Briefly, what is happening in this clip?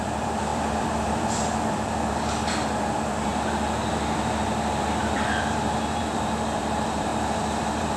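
Steady, loud drone of workshop machinery with a constant hum, and scattered sharp clicks and knocks.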